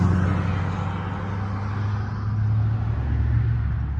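Motor vehicle engine running close by: a steady low hum with road or tyre noise that slowly eases off.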